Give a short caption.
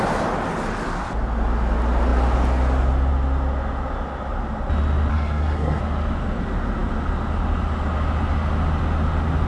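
Battery-electric Mercedes EQS SUV driving on the road: steady tyre rumble and road hiss with no engine note. The sound changes abruptly several times between recordings.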